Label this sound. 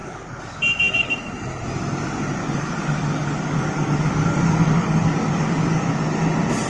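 truck crane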